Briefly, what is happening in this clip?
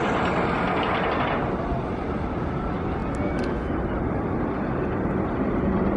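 Titan, a Giovanola steel hyper coaster, running: a steady rumble and clatter from the coaster train on its track.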